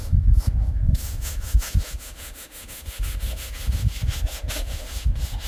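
Rapid rhythmic scraping, several strokes a second, starting a little over half a second in, over a low rumble.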